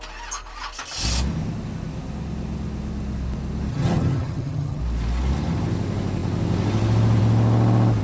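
Car engine running and revving, growing stronger near the end and then dropping away suddenly a little after eight seconds.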